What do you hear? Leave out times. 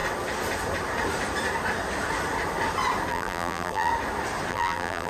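Kone inclined travelator running while being ridden.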